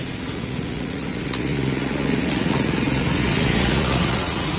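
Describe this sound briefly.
Road traffic.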